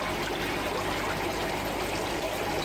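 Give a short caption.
Aquarium water trickling steadily from the tank's filter circulation.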